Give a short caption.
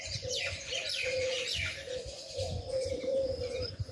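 Many birds chirping and calling at once, high chirps and trills over a low call that repeats again and again.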